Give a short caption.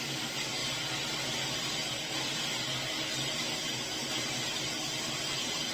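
Countertop blender running steadily at high speed, churning a cocktail of crushed ice and egg white to froth the egg white.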